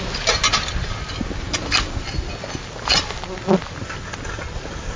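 Long-handled trail tools scraping and knocking against dry, rocky desert ground as a new trail is cut: a handful of short sharp scrapes and knocks at uneven intervals.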